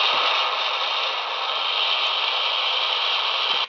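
Quansheng handheld radio with an HF receiver mod giving steady static hiss from its speaker while tuned to 21 MHz (15 m band), cutting off suddenly near the end.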